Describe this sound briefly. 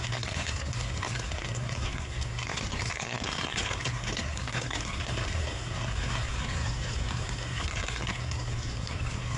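Rain falling steadily, pattering on the plastic sheeting right over the microphone, with a steady low rumble underneath.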